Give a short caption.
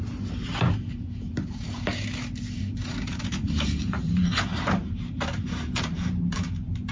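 Scissors cutting through stiff craft paper in a series of short, irregular snips, with soft paper rustling between them.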